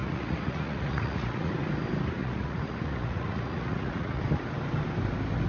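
Steady low rumble of city traffic, with no distinct events.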